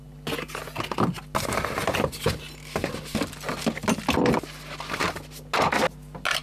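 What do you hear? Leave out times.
A run of sharp clicks and knocks.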